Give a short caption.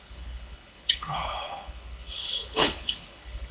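Close-up eating sounds of noodles being served and eaten with metal chopsticks.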